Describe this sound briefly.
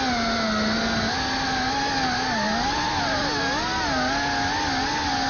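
FPV racing quadcopter's brushless motors and propellers buzzing loudly, the pitch wavering up and down with the throttle as it flies.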